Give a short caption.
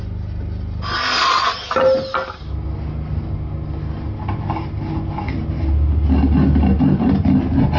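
Two runs of sharp taps on wood.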